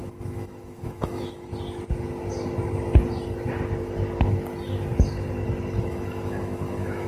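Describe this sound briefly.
A steady machine hum.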